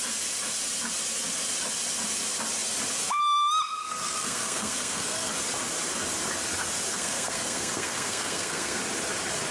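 Isle of Man Steam Railway Beyer Peacock 2-4-0 tank engine running past with a steady hiss of steam, giving one short whistle blast about three seconds in, the loudest sound.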